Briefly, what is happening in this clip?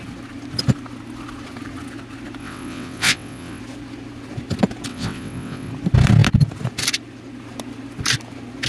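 Irregular mallet strikes on a steel setter, setting copper rivets and burrs through thick leather. The knocks come singly and in quick pairs and clusters, with pauses between, and with small clinks of tools and rivets being handled.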